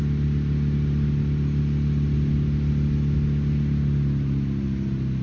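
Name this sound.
engine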